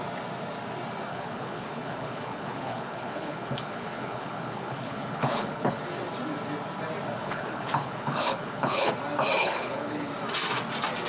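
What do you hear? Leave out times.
Kitchen knife scraped in short rasping strokes along a whole fish's skin, taking off the scales.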